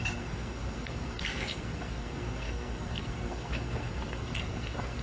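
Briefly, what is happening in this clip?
Close-miked chewing of spaghetti.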